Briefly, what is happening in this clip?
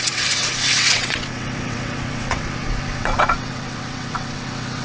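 Light clicks, taps and rattles of hand work on framing lumber.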